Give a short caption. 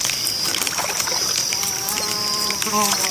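Steady high-pitched buzz of insects over quiet river water.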